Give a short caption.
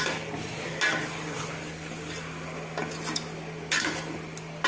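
Steel spoon stirring and sautéing marinated chicken in a steel pot, the chicken sizzling lightly in oil while the spoon scrapes and knocks sharply against the pot several times. A steady low hum runs underneath.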